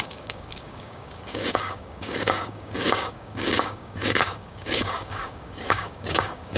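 Onion being sliced with a knife on a wooden chopping board: a crisp cut through the onion and a knock of the blade on the board, repeated about twice a second from about a second in, the last few strokes the loudest.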